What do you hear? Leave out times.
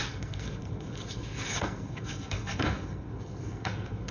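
Paper and craft tools being handled on a work table: about seven irregularly spaced sharp clicks and brief rustles over a low steady hum.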